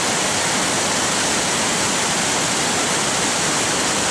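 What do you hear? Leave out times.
A monsoon-swollen waterfall in full flood, its water rushing steadily and loudly without a break.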